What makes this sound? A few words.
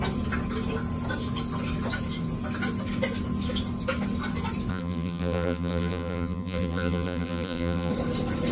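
room tone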